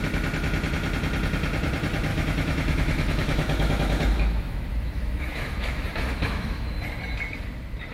安康公園, Neihu District, Taipei City - Site construction noise